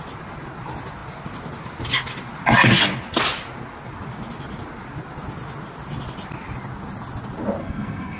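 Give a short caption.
Scattered light knocks and clicks of wood pieces and hand tools being handled on a workbench, about a dozen sharp taps spread out over a low room hiss.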